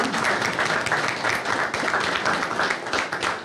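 A small audience applauding, the clapping thinning out to a few scattered claps near the end.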